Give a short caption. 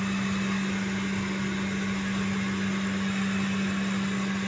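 Steady machine hum, one low tone with a hiss over it, unchanging throughout.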